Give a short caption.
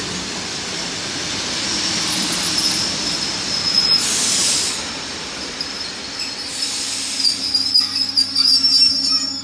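ED9E electric multiple unit pulling into a platform. The rumble of its wheels builds as it approaches and passes.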